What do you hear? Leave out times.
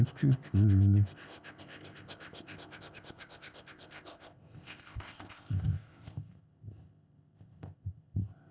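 A coin scraping the coating off scratchcard panels in long runs of rapid strokes, stopping briefly now and then.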